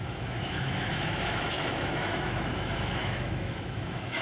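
Steady low rumble of the ferry's engine under a rushing noise that swells in the middle, with two sharp clicks, one about one and a half seconds in and one near the end.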